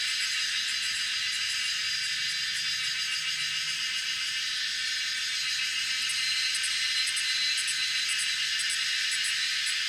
三角崙, 埔里鎮, Taiwan - in the woods
Cicada sounds, in the woods
Zoom H2n MS+XY